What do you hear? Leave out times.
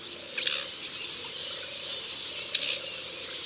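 Night pond ambience: a steady chorus of insects.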